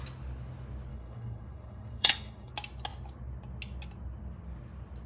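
Metal measuring spoon clinking against a jar and bowl while a teaspoon of seasoning is scooped out: one sharp clink about two seconds in, then a few lighter taps, over a low steady hum.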